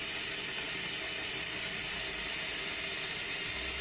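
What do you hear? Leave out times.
Tough Mama stainless-steel electric kettle heating water toward a boil.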